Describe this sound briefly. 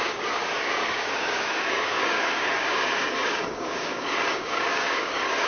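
Handheld gas torch burning with a steady hissing roar as its flame heats a stretched steel body panel to shrink it. The hiss flutters at times.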